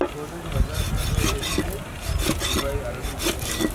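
Knife cutting raw shark fish steaks on a wooden chopping board. The blade scrapes and saws through the flesh and knocks against the board, sharply once about a quarter second in and more lightly a few times later.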